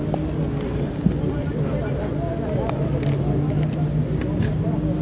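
Outdoor football practice-field ambience: indistinct distant voices calling out over a steady low mechanical hum, with a few brief clicks.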